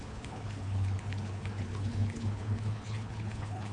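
Two cats licking a frozen cat treat paste pushed out of a plastic squeeze tube: quick, irregular wet licking clicks. A steady low hum runs underneath.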